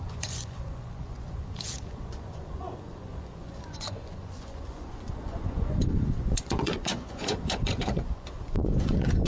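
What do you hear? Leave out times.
Metal hand tools clicking and clattering on the engine top as ignition coils and spark plugs are removed.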